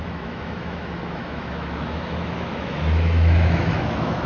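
Steady road traffic noise, an even rushing hiss. A low hum swells and grows louder for about a second past the middle.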